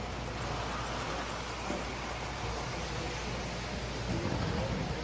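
Steady, even running noise of several Lionel O-gauge toy trains going round a large three-rail layout.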